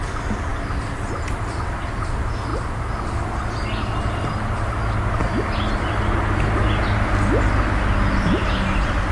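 Scattered faint bird chirps over a steady low hum.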